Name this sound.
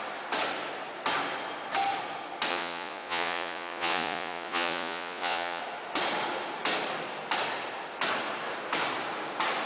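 forging hammer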